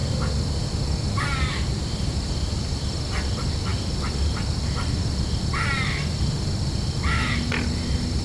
Chubb Trail, Eureka, Missouri, USA - 1923 Tunnel
Recording from within a tunnel that passes under train tracks. Anthrophonic sounds greater from the left channel and biophonic greater from the right channel.